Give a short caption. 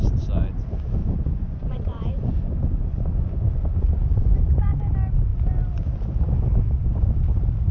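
Wind buffeting the microphone of a camera on a parasail tow bar, moving over the sea, as a steady low rumble, with short bursts of voices now and then.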